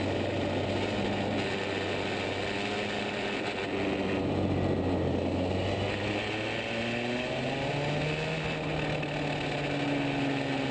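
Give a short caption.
Rotax 125cc two-stroke single-cylinder kart engine at racing speed, its revs climbing and falling several times as the kart accelerates out of corners and slows for the next.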